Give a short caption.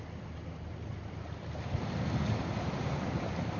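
Sea surf washing against shoreline rocks.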